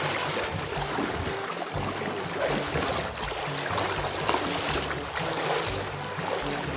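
Water sloshing and splashing as several people wade through a knee-deep stream.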